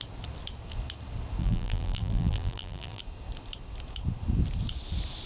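Spark lighter clicking over and over, about two strikes a second, as it tries to light a propane burner that has not yet caught. A steady high hiss comes up about four and a half seconds in.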